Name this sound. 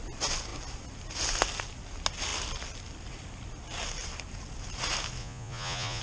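footsteps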